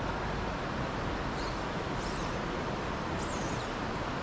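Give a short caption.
Steady rush of a shallow, rocky creek flowing over stones and riffles, with scattered faint, short high bird chirps throughout.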